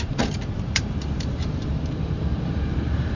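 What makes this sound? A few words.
tape measure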